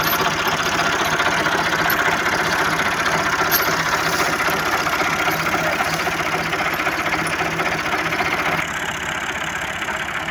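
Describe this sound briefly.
Tractor diesel engine idling steadily.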